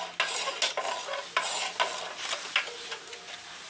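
Plastic blade guard from a radial arm saw retrofit kit being handled and its pull lever worked: a handful of light clicks and knocks of plastic parts, with soft handling noise between them.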